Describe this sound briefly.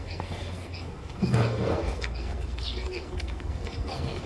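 A bird calling repeatedly with short, falling chirps, among scattered small clicks.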